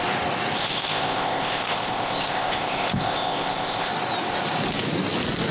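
Meadow insects chirring steadily in a high, continuous trill, with a few soft ticks in the middle. The background shifts about four and a half seconds in, as a faint steady hum drops out.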